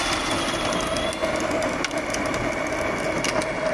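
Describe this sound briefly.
Peg Perego ride-on toy tractor, running on an upgraded 18-volt battery, driving over concrete: its electric motor and gearbox run while the hard plastic wheels rumble and crunch on the road. The sound gets gradually quieter as the tractor drives away.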